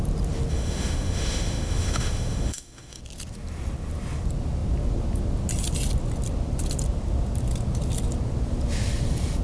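Small sticks of dry kindling being laid by hand onto a young campfire: light scrapes and crackles of wood. One sharp snap comes about two and a half seconds in, over a steady low rumble.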